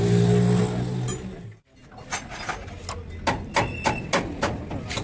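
A steady low-pitched drone for under two seconds that cuts off abruptly, then a run of sharp metallic clicks and clinks as tools and parts are handled at a truck's front wheel hub.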